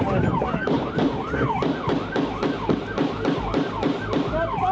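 Police car siren in a fast yelp, its pitch rising and falling about three times a second without a break.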